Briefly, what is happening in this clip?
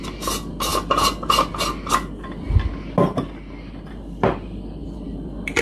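Clicks and clatters of plastic and metal parts as the grinder of a Thomson Scenium TM-BCM-DL911 portable coffee maker is fitted together.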